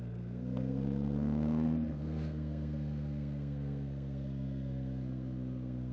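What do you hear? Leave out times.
BMW R1250GS Adventure's boxer-twin engine running under a rider's throttle.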